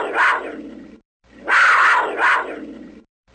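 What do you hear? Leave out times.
Panther snarling.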